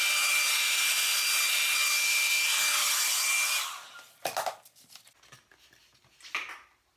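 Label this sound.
hair dryer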